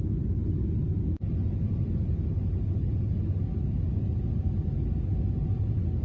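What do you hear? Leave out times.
Jet airliner cabin noise on final approach: a steady low roar of the engines and rushing air, with faint steady whines, the flaps and landing gear down.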